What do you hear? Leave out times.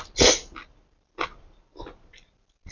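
Slurping stir-fried flat rice noodles off chopsticks.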